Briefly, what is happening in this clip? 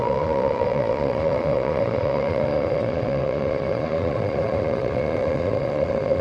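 Taipei Metro C371 train (IGBT-VVVF traction) running between stations, heard inside the passenger car.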